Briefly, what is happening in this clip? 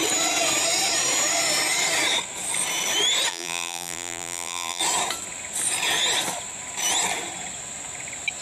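RC rock crawler's electric motor and geared drivetrain whining as it crawls over rock, the pitch rising and falling with the throttle.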